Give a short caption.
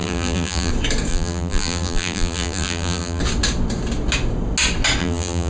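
A spoon stirring dry spice rub in a small glass bowl: irregular light clinks and scrapes.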